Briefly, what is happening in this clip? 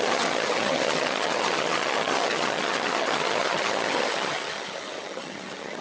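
Sea waves breaking on a beach and water splashing as people plunge into the shallows.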